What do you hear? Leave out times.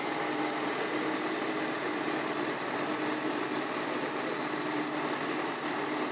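Tractor engine running steadily.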